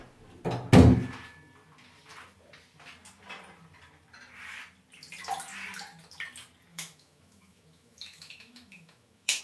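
Water sloshing and splashing in a filled bathroom sink as hands swish Lego bricks around to wash them, with small clicks of the plastic pieces. A loud thump comes about half a second in.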